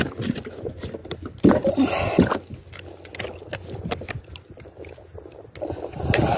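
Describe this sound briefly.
Close handling noises of gloved hands working a fishing rod and a caught fish: scattered clicks and rustles.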